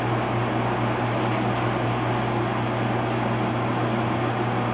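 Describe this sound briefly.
Steady rushing noise of a derecho's wind and rain heard from indoors through closed windows, holding an even level throughout, with a low steady hum underneath.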